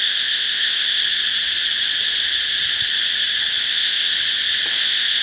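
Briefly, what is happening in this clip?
A steady, high-pitched insect chorus droning without a break.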